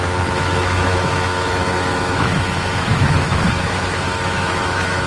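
Yamaha R15's single-cylinder engine running hard through an aftermarket silencer, held at about 135 km/h on a top-speed run. Heavy wind noise rushes over the microphone.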